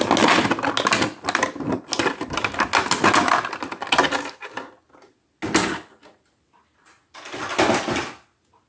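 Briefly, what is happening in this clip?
Thin clear plastic packaging crackling and crinkling in dense bursts with short pauses, as it is cut open with scissors and an action figure is pulled from its blister tray.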